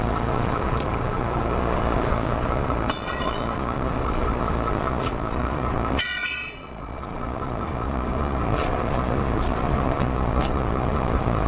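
Vehicle engine running steadily, with two short high-pitched tones about three and six seconds in; after the second the low drone briefly drops away and then returns.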